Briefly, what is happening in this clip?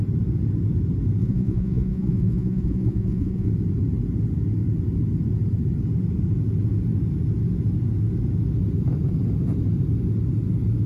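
Steady low rumble of airliner cabin noise in flight, engines and airflow heard from inside the cabin by the window.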